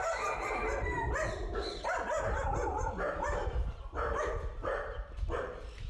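Phu Quoc ridgeback dogs barking and yelping over one another in repeated short calls, with a rooster's crow among them.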